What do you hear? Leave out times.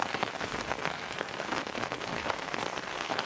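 Steady heavy rain falling on the tarp shelter over the tent and the surrounding plants, an even dense patter of drops with no break.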